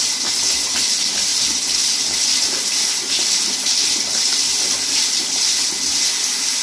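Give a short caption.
Handheld shower head spraying a steady hiss of water into a bathtub while an Alaskan malamute laps from the stream.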